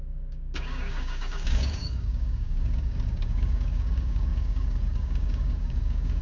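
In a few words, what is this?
motorhome engine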